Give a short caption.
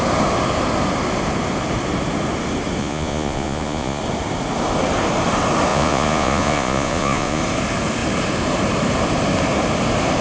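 Ocean surf breaking and washing up the beach in a continuous rush that swells and eases as the waves come in, with wind rumbling on the microphone.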